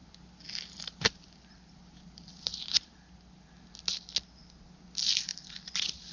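Hunting knife cutting into a red deer's flank hide and tissue during field dressing: a series of about six short slicing and scraping strokes, a few with a sharp click.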